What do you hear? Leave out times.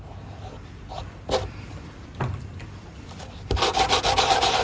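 Sandpaper on a cork sanding block rubbed fast back and forth along the edge of a windsurf fin, roughing a filled repair back to the fin's outline with 180 grit.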